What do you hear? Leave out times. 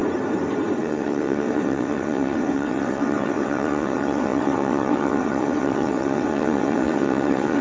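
Steady desert wind on a film soundtrack, an even low rushing that slowly grows louder.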